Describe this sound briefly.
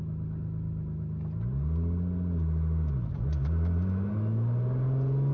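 Heavily turbocharged Nissan GT-R R35 twin-turbo V6 on twin Precision 64 mm turbos accelerating flat out, its pitch climbing and dropping sharply at each upshift. At top speed a loud rush of wind joins it, with two short hissing bursts, before the engine note falls away as the car slows.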